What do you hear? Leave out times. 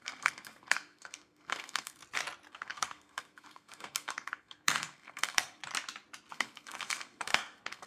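Stiff clear plastic blister packaging being pried and peeled open by hand.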